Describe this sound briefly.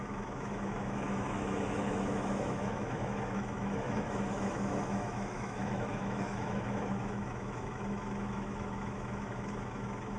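Benchtop drill press running with a steady hum while its bit bores dowel holes into a wooden board.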